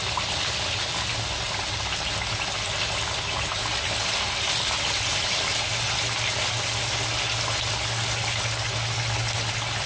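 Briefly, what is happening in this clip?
Turmeric-coated Spanish mackerel steaks sizzling and crackling as they shallow-fry in hot oil.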